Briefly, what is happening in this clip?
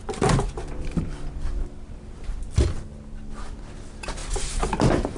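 Handling noises on a paper-covered workbench: scattered knocks and rustling as a cardboard box and loose parts are moved.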